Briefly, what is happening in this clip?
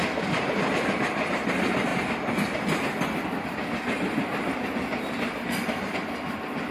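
Yellow-and-blue NS double-deck electric passenger train running along the rails, its wheels clicking over rail joints and points.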